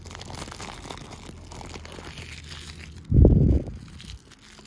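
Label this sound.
plastic wrap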